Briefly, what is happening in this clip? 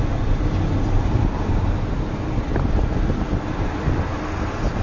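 Steady engine drone and tyre-on-road noise heard from inside a moving vehicle's cabin.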